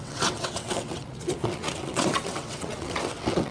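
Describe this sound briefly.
A cardboard shipping box being opened and its packing handled: irregular rustles, scrapes and small knocks.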